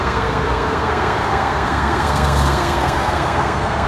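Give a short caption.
Highway traffic with heavy diesel trucks passing over steady tyre and road noise.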